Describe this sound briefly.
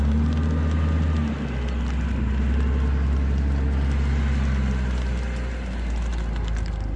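Diesel engine of a Case wheel loader running under load close by.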